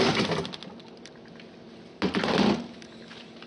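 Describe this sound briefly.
A sledgehammer striking the plastic cabinet of a Pelco CRT monitor, about a dozen loud blows at irregular intervals, some in quick runs, with clattering after several of them.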